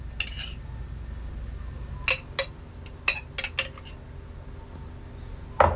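Kitchen utensils clinking against a bowl and dishes: scattered sharp taps and clinks in small clusters, then one louder knock about five and a half seconds in.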